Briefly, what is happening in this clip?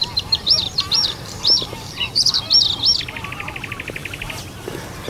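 Several songbirds singing at once, with quick high whistled and trilled phrases.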